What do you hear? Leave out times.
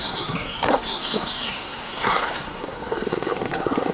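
A hooked carp splashing and thrashing at the surface as it is drawn over the landing net: irregular sharp splashes.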